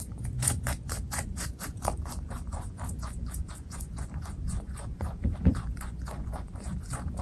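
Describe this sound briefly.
Rabbit chewing crisp lettuce and leafy greens.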